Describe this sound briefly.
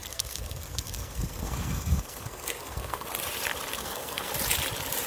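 Live steam model of an LMS Jubilee 4-6-0 locomotive running past with its train, with a steady hiss of steam and soft exhaust.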